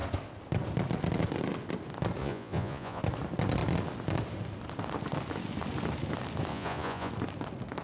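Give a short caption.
Fireworks and firecrackers going off.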